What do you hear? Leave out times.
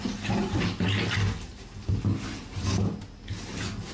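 Rubber boots trampling and grinding wet food on a hard tub floor: irregular wet squelching and squishing with repeated stomps, a few of them sharply louder.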